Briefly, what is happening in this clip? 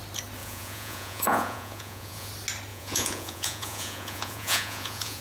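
Scattered light clicks and metallic clinks of a compression tester and hand tools being handled off to one side.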